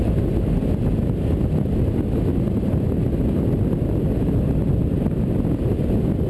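Wind rumbling on the microphone of a camera mounted on a motorcycle riding at highway speed, mixed with the motorcycle running; a loud, steady low rumble throughout.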